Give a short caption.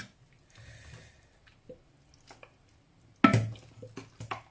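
Metal ladle knocking and scraping against a pot and plastic food containers while soup is ladled out, in irregular clinks and knocks.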